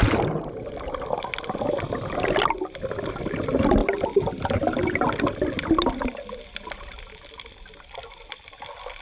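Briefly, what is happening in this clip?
Water sloshing and gurgling against a camera held underwater, with irregular sharp knocks and clicks.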